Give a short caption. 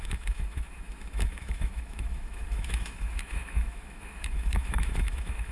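Wind buffeting the action camera's microphone as a mountain bike rides fast down a dirt trail, with a steady low rumble and repeated knocks and rattles as the bike jolts over the ground.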